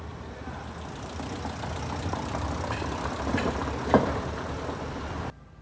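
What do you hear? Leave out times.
A car driving past in a narrow street.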